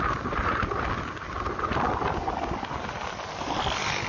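Motorcycle riding along a road: wind rushes over the microphone, with the engine running underneath.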